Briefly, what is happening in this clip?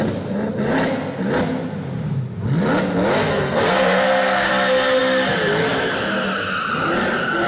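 BMW coupe doing drift circles. Its engine revs up and drops back over and over, with tyres squealing at times.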